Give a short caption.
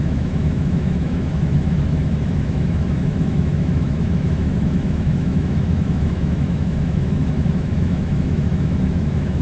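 A steady low rumbling drone with a light hiss above it, even in level and without breaks.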